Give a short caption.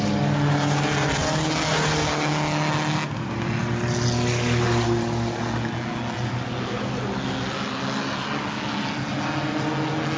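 A field of oval-track stock cars racing.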